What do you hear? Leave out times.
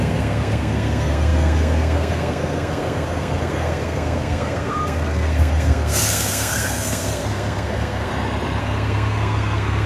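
Heavy diesel crane truck running steadily.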